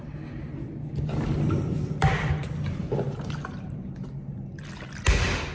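Rustling movement and handling noise, with two sharp knocks: one about two seconds in and a louder one near the end.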